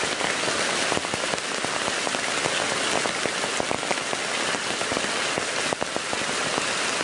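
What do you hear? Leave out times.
Heavy rain falling steadily on a nylon tent fly and the forest leaf litter around it.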